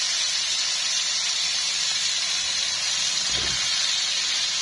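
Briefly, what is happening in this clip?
Freshly added raw chicken pieces sizzling in hot oil with sautéed onions and garlic in a nonstick pan, a steady loud hiss. A slotted spatula turning the pieces gives a few faint taps and scrapes against the pan.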